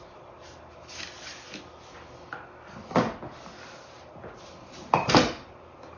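A few light knocks and clunks as a glass jar and a rolling pin are shifted and set down on a countertop. The loudest come about three seconds in and a double clunk about five seconds in.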